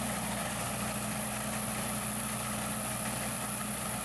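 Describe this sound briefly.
Sakpattana KM-AMT corn combine harvester running steadily while working through standing corn: a constant engine drone with machinery hum, its pitch drifting only slightly, and a thin high whine over the top.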